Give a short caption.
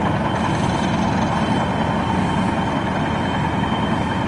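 Diesel engine of an SM42 shunting locomotive working as it pushes a loaded train of open wagons.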